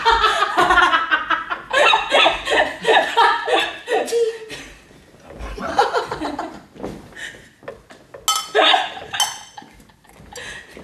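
Three adults laughing hard together in loud belly laughs, strongest at first, then coming in weaker bursts that fade out toward the end.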